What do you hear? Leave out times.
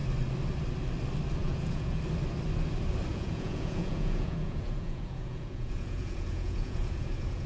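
MWM 4.12 TCE four-cylinder turbodiesel of a Volkswagen 15-190 EOD city bus running under way.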